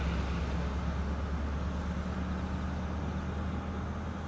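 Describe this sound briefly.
Jet airliner engines running, most likely the Boeing 737-800's: an even rush with a thin steady whine.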